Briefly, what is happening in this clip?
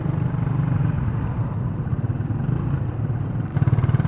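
Small engine running steadily under load as the vehicle carrying the camera rides along.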